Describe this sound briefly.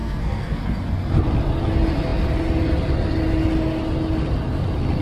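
Steady road-vehicle noise: a low engine and traffic rumble.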